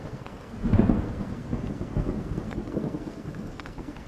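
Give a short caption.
Thunder rumbling over steady rain.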